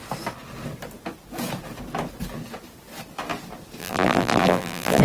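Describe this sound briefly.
Inflated latex balloons being handled while their necks are knotted together: scattered small clicks, taps and rubbing of rubber, mostly quiet.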